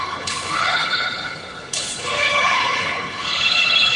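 Naginata performers' kiai shouts: long, high-pitched drawn-out calls from young women, overlapping one another, with new shouts starting sharply about half a second in, about two seconds in and again near the end, ringing in a large gym.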